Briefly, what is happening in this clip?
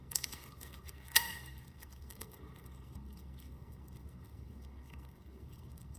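Hands kneading and squeezing clear slime mixed with glitter, giving soft sticky crackles and clicks.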